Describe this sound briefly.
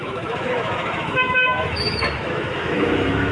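Vehicle horns honking in street traffic.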